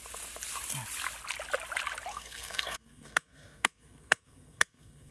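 Water trickling and splashing as hands work in shallow marsh water, then a cleaver chopping at a bamboo stake: five sharp strikes about half a second apart.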